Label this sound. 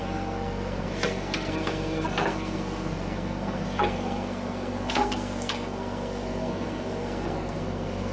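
excavator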